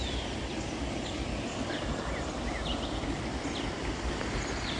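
Small birds chirping: scattered short, down-slurred calls, several a second, over a low steady background rumble.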